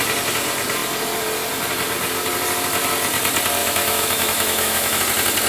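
SYM Jet 50 scooter's 50cc engine idling steadily, with a fast, even pulse.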